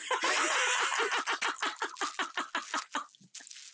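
Laughter in a long run of quick, rhythmic bursts that dies away about three seconds in.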